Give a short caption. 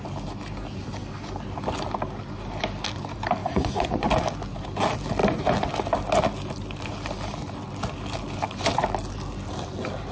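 Plastic instant-noodle packet being handled: irregular bursts of crinkling and rustling.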